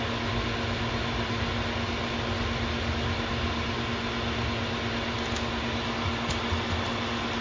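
Bench fume extractor's fan running with a steady hum. A few faint small ticks come in the last few seconds, and one sharp click right at the end.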